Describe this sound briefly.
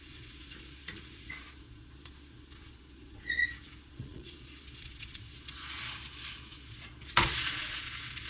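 Spinach tortilla batter sizzling gently in a nonstick frying pan while a spatula scrapes and knocks against the pan, loosening the thin pancake from its surface.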